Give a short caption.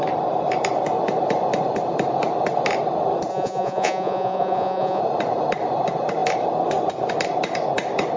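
Hand hammer striking a red-hot 5/8-inch steel round bar on an anvil.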